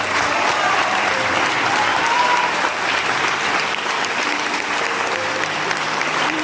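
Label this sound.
applause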